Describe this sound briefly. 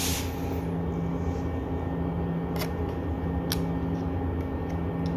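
A steady low machine hum.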